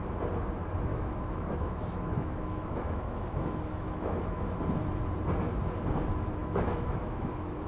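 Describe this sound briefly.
Inside a JR 205 series (600 subseries) electric commuter train running between stations: a steady rumble of wheels on rail with a thin whine.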